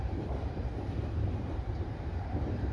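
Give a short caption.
JR E233-series electric train running along the line, heard from inside the train: a steady low rumble of wheels on rail, with a few sharp clicks scattered through it.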